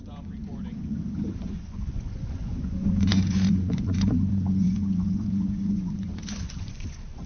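Steady low hum of a bass boat's electric trolling motor, with water and wind noise on the boat. The sound cuts out briefly just after the start, and the hum swells louder from about halfway through.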